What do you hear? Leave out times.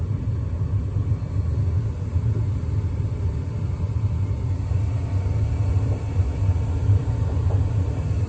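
Trane gas furnace running with its burners freshly lit: a steady, loud low rumble.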